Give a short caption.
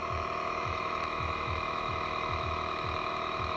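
DeWalt 20V cordless tire inflator (DCC020I) running steadily, its small compressor motor making a constant, even hum as it pumps air into a tractor's rear tire that had been sitting low.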